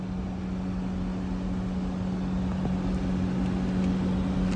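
Vehicle running, heard from inside: a steady low hum over continuous low rumble, starting just after a brief dropout.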